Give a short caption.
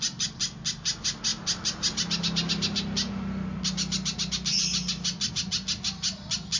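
Little spiderhunter calling.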